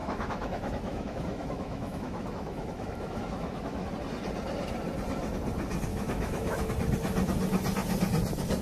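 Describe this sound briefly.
A steam train running past, with a steady loud rumble from the locomotive and its carriages on the track.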